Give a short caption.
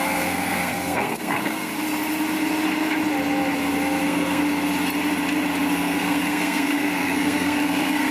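Komatsu PC200 hydraulic excavator's diesel engine running steadily under working load as it digs and lifts garbage.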